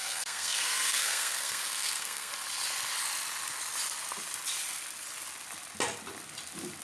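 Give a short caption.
Beaten egg sizzling in hot oil as it is poured into a nonstick pan to fry a thin omelette.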